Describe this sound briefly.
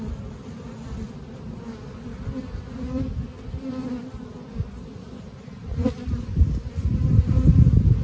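Honeybees buzzing over an open hive: a steady low hum throughout.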